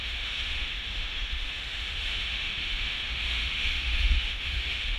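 Wind buffeting the microphone of a camera carried by a moving inline skater, a steady low rumble, over a steady hiss from inline skate wheels rolling on asphalt.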